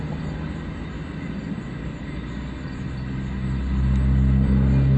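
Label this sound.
cricket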